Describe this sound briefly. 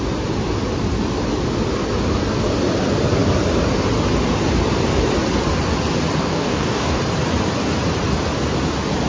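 Steady, even rush of falling water, as from a waterfall.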